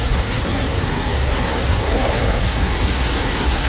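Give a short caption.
Bajaj Pulsar NS200 motorcycle's single-cylinder engine idling steadily.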